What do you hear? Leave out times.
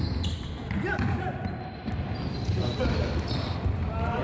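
Trainers squeaking and thudding on a wooden sports-hall floor as players run and cut, with players calling out to each other, echoing in the large hall.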